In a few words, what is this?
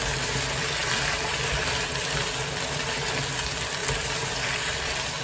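sizzling pan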